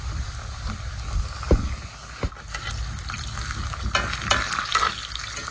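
Oil sizzling in a cast-iron skillet as slices deep-fry, with a metal spoon clicking and scraping against the pan several times, most often about four to five seconds in.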